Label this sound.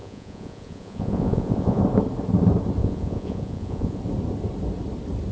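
thunder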